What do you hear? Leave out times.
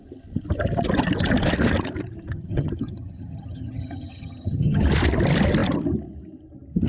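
Scuba regulators heard underwater.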